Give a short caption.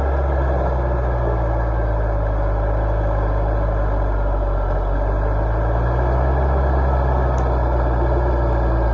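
1971 Caterpillar 941 track loader's diesel engine running hard as the machine dumps a bucket, reverses and pushes into a dirt pile.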